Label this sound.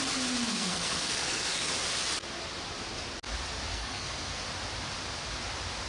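ambient noise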